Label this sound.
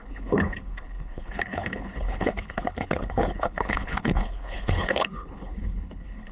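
water splashing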